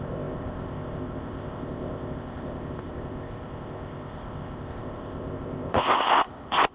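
Norfolk Southern diesel locomotive approaching at a distance, a steady low engine rumble. About five and a half seconds in, a scanner radio breaks in with loud, tinny, choppy bursts of radio transmission.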